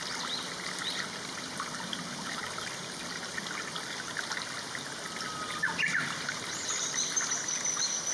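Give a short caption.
A shallow stream trickling, with scattered small bird chirps over it and a few louder calls.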